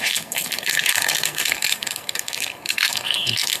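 Foil wrapper of a Pokémon trading-card booster pack crinkling and tearing as it is pulled open by hand: a dense run of irregular crackles, with a sharper crack about three seconds in.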